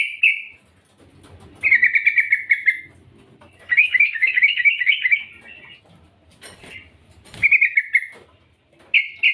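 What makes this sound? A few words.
bulbul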